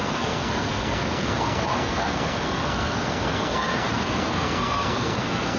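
Steady rushing of churning pool water, with faint distant voices of people in the pool calling out over it.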